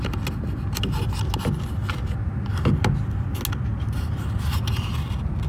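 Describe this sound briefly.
Scattered sharp plastic clicks and light scrapes from a car door speaker's wiring plug and connector pins being worked loose, over a steady low hum.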